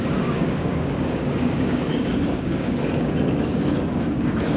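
Steam locomotive moving slowly along the depot track: a steady low rumble with a few faint clanks.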